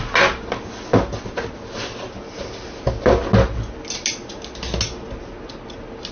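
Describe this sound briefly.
Hands handling a metal trading-card tin and the small box inside it.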